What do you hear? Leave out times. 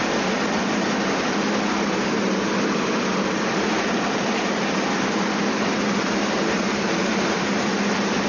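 Optical color sorter running while sorting black beans: a steady, loud machine noise with a constant low hum throughout.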